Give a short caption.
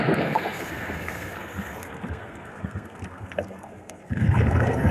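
Scuba diver exhaling through a regulator underwater, the bubbles rushing out in two bursts.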